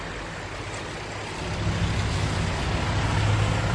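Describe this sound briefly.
An even outdoor rush.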